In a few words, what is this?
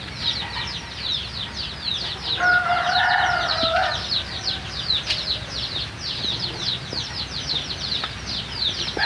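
rooster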